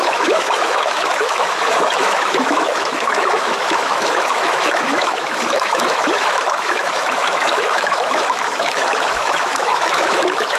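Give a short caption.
River water flowing steadily, a continuous rushing with constant small burbles and splashes.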